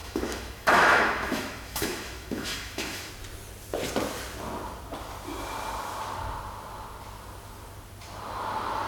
Nürtingen, Deutschland - 500m
training on a rowing machine ergometer